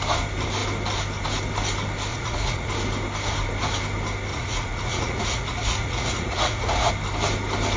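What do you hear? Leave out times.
Small bristle brush dabbing and rubbing on the painted scenery of a model railway layout: faint, irregular scratchy strokes and light taps, over a steady low hum.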